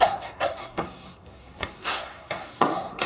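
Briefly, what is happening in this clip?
Hand tin snips cutting painted sheet-metal roof flashing.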